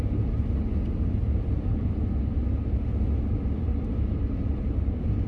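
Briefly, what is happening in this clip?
Steady low rumble of a car driving on city streets: road and engine noise.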